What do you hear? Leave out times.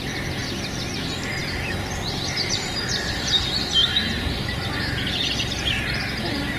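Birds calling and singing around the water.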